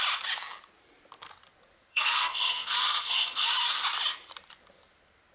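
Silverlit Program-a-Bot toy robot's small gear motors whirring in two bursts of about two seconds each as it moves in reaction to an obstacle placed in front of it, backing away. The second burst starts a little under two seconds in.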